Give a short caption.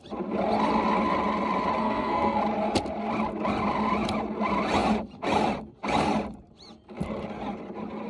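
Scale RC rock crawler's electric motor and geared drivetrain whining as it drives over dirt and rocks, stopping and starting with the throttle many times.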